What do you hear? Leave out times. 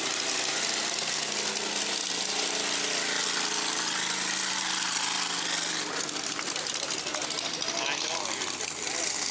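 Lifted mud-bog truck engines running and revving as the trucks plough through a deep mud pit.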